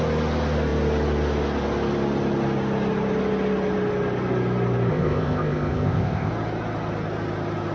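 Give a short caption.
Morbark wood chipper's engine running at working speed.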